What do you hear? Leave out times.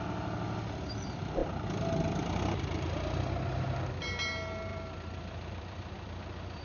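Combine harvester's engine running as the machine drives across a field.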